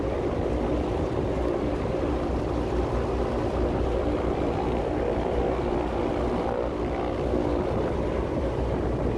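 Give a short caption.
Grob 109 motor glider's piston engine and propeller running steadily, heard from inside the cockpit.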